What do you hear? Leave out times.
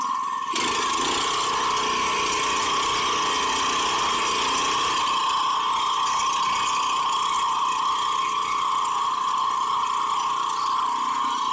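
Single-cylinder engine of a 7 hp rotary tiller (power weeder) running steadily, with mechanical rattle.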